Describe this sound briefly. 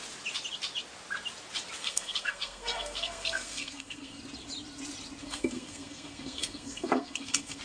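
Carrots being grated on a metal box grater.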